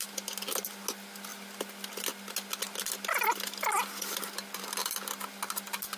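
Plastic router case being prised open with a metal tool, played back at four times speed: a rapid string of sharp clicks and snaps from the case clips and the tool on the plastic. There are two short high-pitched chattering bursts about three seconds in, over a steady low hum.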